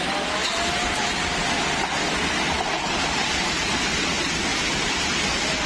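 Steady roar of a rain-swollen flash flood: muddy water and landslide debris rushing down a slope.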